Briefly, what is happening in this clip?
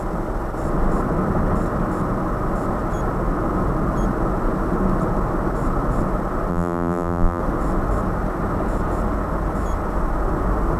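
Steady road and tyre noise with engine rumble inside a car cruising on a freeway, picked up by a dashcam's microphone.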